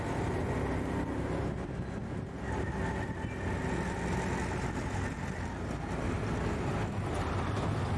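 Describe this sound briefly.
Busy road traffic: a steady din of vehicle engines and tyres, with horns sounding now and then.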